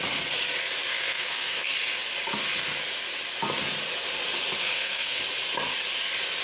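Beef chunks sizzling as they brown in hot lard in a stainless steel pot, while a wooden spoon stirs and turns them, knocking against the pot a few times.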